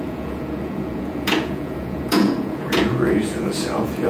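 Two sharp clicks about a second apart, the second louder, over a steady low hum from room equipment, with faint voices near the end.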